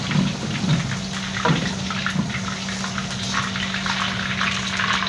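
Battered chicken pieces deep-frying in a wok of hot oil, sizzling and crackling steadily. A perforated stainless steel skimmer stirs them and scrapes against the wok a few times, once clearly about one and a half seconds in. A steady low hum runs underneath.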